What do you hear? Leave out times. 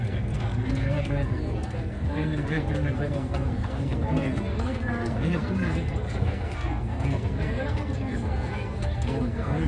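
Low steady rumble of a river cruise boat's engine heard from inside the cabin, with passengers talking indistinctly over it.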